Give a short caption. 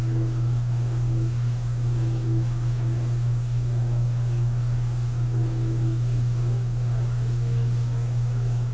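A steady low hum at an even level.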